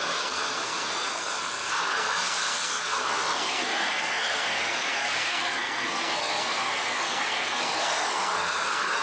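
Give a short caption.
Oxy-fuel gas welding torch (Donmet 132A micro) flame hissing steadily while welding a steel pipe.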